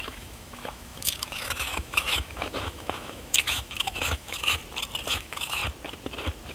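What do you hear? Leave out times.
Shaved ice being chewed: faint, irregular crunching in clusters with short pauses between them.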